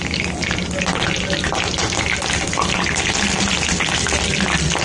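Curry leaves and cumin seeds spluttering and sizzling in hot oil in a stainless steel kadhai: a dense run of crackling pops over a steady sizzle, growing busier about a second in. This is the tempering (tadka) stage, the oil hot enough for the leaves to crackle.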